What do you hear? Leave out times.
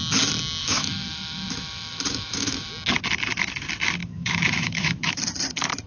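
Irregular clicks, knocks and scrapes of a foam RC Spitfire model being handled, picked up close by its onboard camera's microphone.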